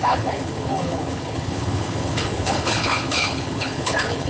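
Ceramic plates clinking against each other as they are lifted out of a dish rack, a short cluster of clinks about two and a half to three and a half seconds in, over a steady low hiss.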